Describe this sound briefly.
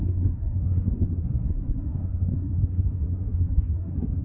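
Steady low engine hum, with light irregular clicks and knocks over it.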